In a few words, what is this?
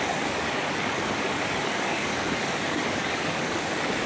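frog and stream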